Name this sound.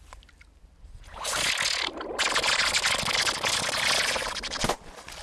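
firecracker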